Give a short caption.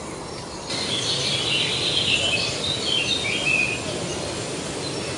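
Forest ambience: songbirds chirping and trilling in short phrases over a steady low background noise.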